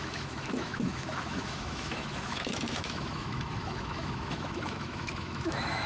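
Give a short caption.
A boat's motor running steadily at trolling speed, with water noise around the hull and a few brief knocks.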